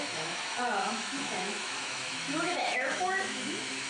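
Two brief snatches of indistinct talk over a steady rushing background noise.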